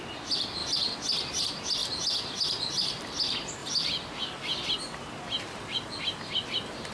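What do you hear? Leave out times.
Small songbirds chirping.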